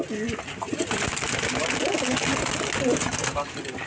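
Domestic pigeons cooing in a crowded wire-mesh loft, with scattered short clicks and scuffles from birds moving in the cages.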